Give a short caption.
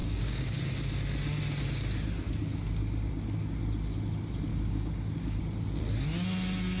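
Chainsaw running while felling a large tree: the engine holds steady.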